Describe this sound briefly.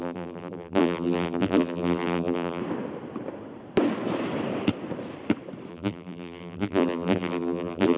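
A 36-shot aerial repeater fireworks cake firing shot after shot.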